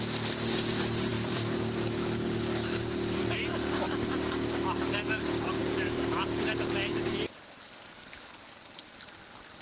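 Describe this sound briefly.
A 30-horsepower motorboat engine running at speed, a steady drone under the rush of wind and water.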